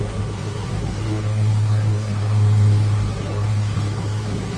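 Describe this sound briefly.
Lawn mower engine running steadily, its drone swelling and fading as it moves around the yard.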